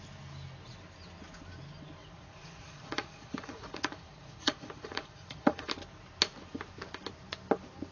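A wooden rolling pin rolls dough out thin on a floured bamboo cutting board, giving light, irregular clicks and knocks of pin against board, about a dozen of them from about three seconds in.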